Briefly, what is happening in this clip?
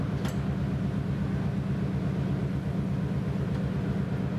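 Steady low drone of a rescue vessel's engines and machinery: a deep, even hum with a fast throb that does not change.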